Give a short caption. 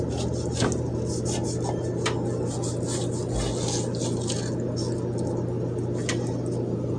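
Kitchen knife cutting through a baked puff-pastry-wrapped apple on a metal baking sheet: the flaky pastry crackles and the blade clicks against the pan a few times, over a steady low hum.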